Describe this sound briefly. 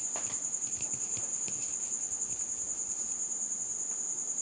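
Jitsui industrial sewing machine stitching through layered bag fabric, a steady run of needle strokes with a few faint clicks and two short low thumps. A thin high-pitched whine stays constant throughout.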